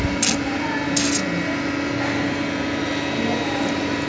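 Small plastic toy animals being handled and moved about: a light knock just after the start, then two short scraping rustles about half a second and a second in, over a steady hum.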